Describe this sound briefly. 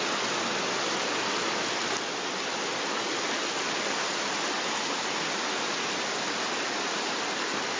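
Small creek waterfall pouring over layered rock ledges.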